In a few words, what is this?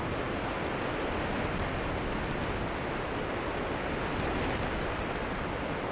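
wind noise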